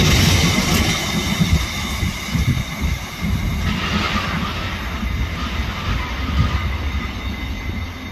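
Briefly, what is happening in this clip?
Long freight train of mostly empty container flat wagons passing close by, its wheels rumbling steadily over the rails.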